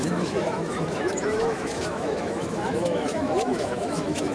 Grünstraße, Berlin, Deutschland - Weihnachtsmarkt Christmas market Köpenick
Olympus LS 5, Sunday
15 December 2019